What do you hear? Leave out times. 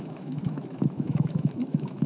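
Water noise picked up by a microphone under water: a muffled, crackling rush with many small clicks and pops that swells and fades.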